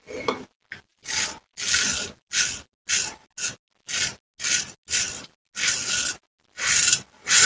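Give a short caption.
Soluna aluminum double-edge safety razor with a Wilkinson Sword blade scraping through lathered stubble on the first pass. The strokes are faint and crackly.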